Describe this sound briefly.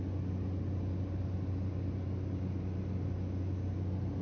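Cabin noise of a small high-wing propeller plane in level flight: a steady, loud, low drone of the engine and propeller that never changes.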